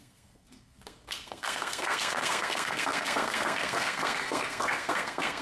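Audience applauding. Dense clapping breaks out about a second in and keeps up at a steady level.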